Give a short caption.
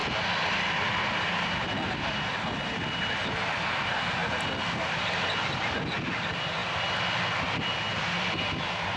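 Steady, loud aircraft engine noise from a C-130H Hercules's four turboprops as it climbs away after takeoff, mixed with the engines of a twin-engine jet airliner taxiing close by. A thin, steady high whine runs through it.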